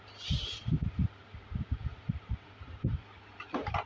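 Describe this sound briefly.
Handling sounds of a small toy cooking pot being moved and set down on a table.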